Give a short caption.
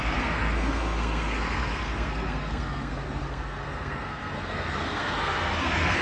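Steady low rumble of motor engine noise, with faint voices at times.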